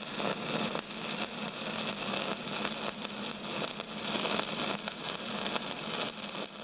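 Steady crackling hiss with a faint low hum underneath, flickering in level, starting and stopping abruptly.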